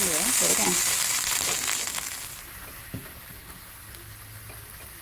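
Sodium acetate solution (vinegar and baking soda) sizzling and bubbling in a very hot glass skillet as it boils down toward crystals. The sizzle dies away about two and a half seconds in.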